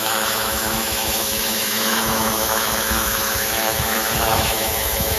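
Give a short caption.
Pressure washer running steadily, its turbo nozzle spraying water onto concrete landscape edging stones.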